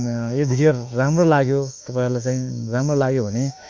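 A man talking, over a high-pitched insect chorus that swells and fades in a steady rhythm, a little under twice a second.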